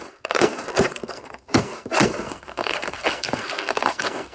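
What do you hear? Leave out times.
Rubber filler balloons handled over a glass bowl of slime, emptying plastic beads and sequins onto it: crinkling rubber with many sharp clicks and knocks. It comes in two long bursts with a short pause between.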